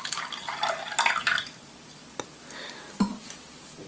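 A shaken cocktail poured from a cocktail shaker through its strainer lid into a glass tumbler: a faint splashing trickle for about a second and a half, then a few scattered drips and light clicks.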